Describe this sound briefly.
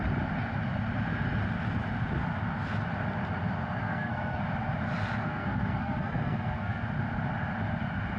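A John Deere S690 combine harvesting corn and a John Deere 9410R tractor pulling a grain cart alongside it, their engines and machinery running steadily together while the combine unloads on the go.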